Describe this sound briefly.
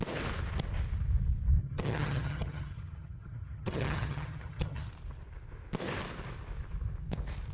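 A 12-shot 500-gram repeater cake firing.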